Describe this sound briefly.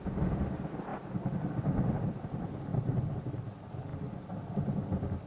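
Thunder rumbling over steady rain in a thunderstorm.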